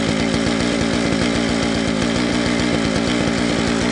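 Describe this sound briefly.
Homelite 750 vintage two-stroke chainsaw idling steadily.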